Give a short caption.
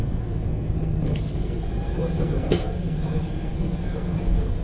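Engine and road noise heard inside a moving vehicle's cab: a steady low rumble.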